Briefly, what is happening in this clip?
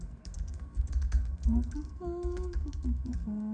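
Typing on a computer keyboard: irregular runs of quick keystroke clicks.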